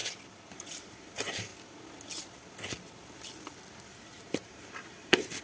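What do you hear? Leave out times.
Spoonfuls of sugar poured into water in a stainless steel bowl.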